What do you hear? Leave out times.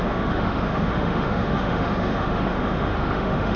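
A vehicle engine idling steadily with no change in speed.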